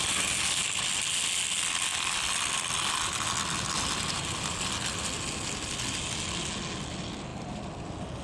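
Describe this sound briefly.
Plarail Shimajiro Express toy train running on plastic track.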